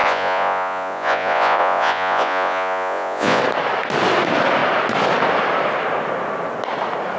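Aerial fireworks shells bursting overhead: a string of about ten sharp bangs spread over several seconds, each trailing off in echo, with a denser run of bursts from about halfway through.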